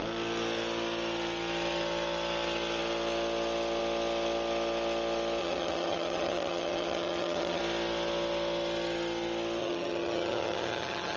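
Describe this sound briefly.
Central Pneumatic 2.5-horsepower direct-drive air compressor switching on and running loud and steady as it pumps up its 10-gallon tank. It starts abruptly and holds a steady machine note.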